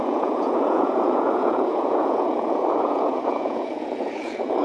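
Steady wind and road noise on the microphone of a moving motorcycle, easing a little about three and a half seconds in and rising again near the end.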